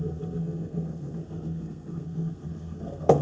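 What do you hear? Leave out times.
Narrow-gauge electric tram running along the track.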